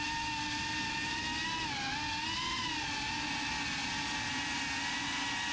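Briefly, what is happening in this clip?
GEPRC Cinelog35 FPV cinewhoop's motors and ducted propellers whining steadily, the pitch wavering up and down with throttle changes.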